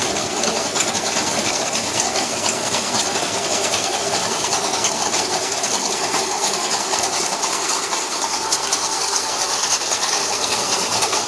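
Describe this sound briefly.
Massey Ferguson 1035 DI tractor's three-cylinder diesel engine running steadily under load, mixed with the rapid, even chatter of a front-mounted reaper's reciprocating cutter bar as it cuts standing wheat.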